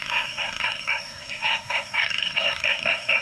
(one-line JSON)
{"title": "青蛙ㄚ婆ㄟ家民宿, Puli Township, Nantou County - A variety of chirping frogs", "date": "2016-05-17 21:44:00", "description": "Ecological pool, A variety of chirping frogs\nZoom H2n MS+XY", "latitude": "23.94", "longitude": "120.94", "altitude": "463", "timezone": "Asia/Taipei"}